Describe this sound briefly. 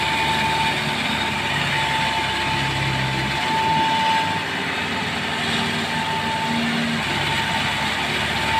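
Mahindra Arjun tractor's diesel engine running under a heavy load, pulling trailers piled with sugarcane. Its pitch rises and falls a few times over a steady high whine.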